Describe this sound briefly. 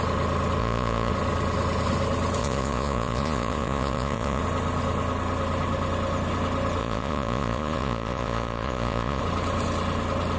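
Tractor diesel engine running steadily, holding an even speed with no revving.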